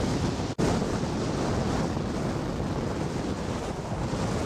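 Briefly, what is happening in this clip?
Steady rushing wind and road noise from a car driving along, with wind buffeting the microphone.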